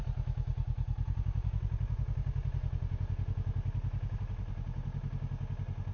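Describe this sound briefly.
Kawasaki sport motorcycle's engine idling steadily.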